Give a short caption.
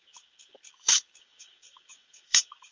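Scattered plastic clicks and taps from a small action camera and its plastic frame mount and clear waterproof housing being handled.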